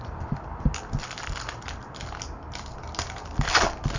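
Foil wrapper of a 2015 Bowman baseball card pack crinkling and crackling as it is handled and ripped open, with a louder burst of crackle about three and a half seconds in.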